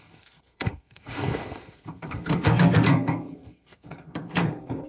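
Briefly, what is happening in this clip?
Wheelbarrow tipped and shaken to dump a load of sawdust and bark: clunks and rattles from the barrow as the load slides out, in several bursts.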